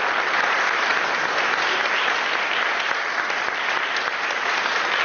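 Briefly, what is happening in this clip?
Audience applauding.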